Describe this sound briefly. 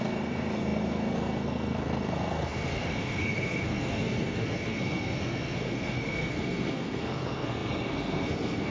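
Helicopter engine and rotor noise heard from aboard.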